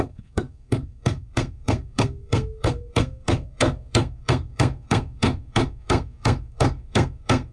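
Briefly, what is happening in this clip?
Hammer driving nails.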